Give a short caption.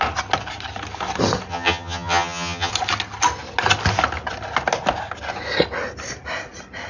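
Small plastic clicks and taps from handling a toy RC car's underside as its battery compartment cover is fitted and pressed into place.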